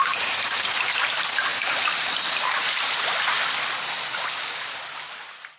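Stream water running, a steady rushing with small splashy ticks, fading out about a second before the end.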